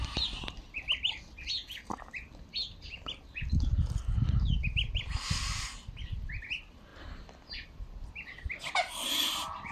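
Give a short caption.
Goslings peeping in a steady stream of short, high cheeps as they feed.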